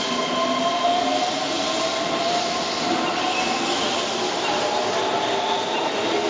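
Keihan 13000-series electric train pulling away from a station, its traction motors whining and rising slowly in pitch as it gathers speed, over steady wheel-and-rail noise.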